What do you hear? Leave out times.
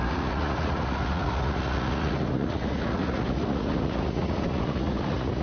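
Kawasaki Ninja 400's parallel-twin engine at racing revs, heard from an onboard camera through heavy wind noise. The pitch repeatedly climbs and drops back as it shifts gears and slows for corners.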